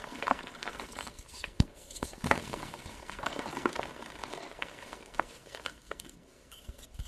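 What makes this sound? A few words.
gym chalk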